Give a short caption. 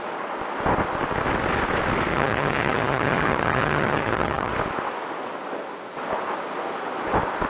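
Airflow rushing and buffeting over the onboard camera's microphone of a Mini Talon RC plane in flight, a dense crackling rush that swells and eases as it banks, with a faint steady tone of the electric motor underneath.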